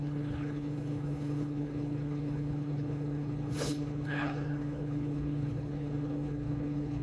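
A steady low hum runs throughout, with a short audible breath about four seconds in as a man raises a glass of beer to smell it.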